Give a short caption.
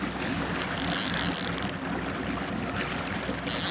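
Fishing reel ratcheting in two short spells while a hooked muskie is played on the rod, over the steady low drone of the trolling boat's engine.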